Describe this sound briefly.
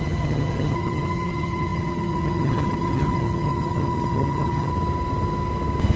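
HH-60 Black Hawk helicopter heard from inside the cabin in flight: a steady high whine over a dense rotor and engine rumble.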